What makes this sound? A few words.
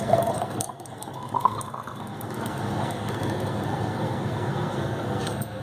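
background noise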